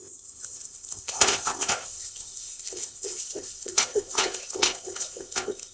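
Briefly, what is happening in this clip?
Food sizzling in a frying pan, with a metal utensil knocking and scraping against the pan.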